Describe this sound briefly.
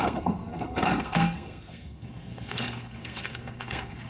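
A few clicks and knocks.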